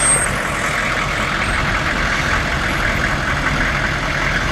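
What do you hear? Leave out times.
Hummer H1's engine running steadily as the truck crawls over rock, with no revving.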